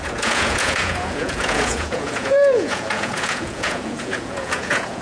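Clattering of a Stiga rod table hockey game in play: rapid clicks and knocks of the rods, plastic players and puck. About two seconds in, one short, loud, pitched note falls sharply in pitch.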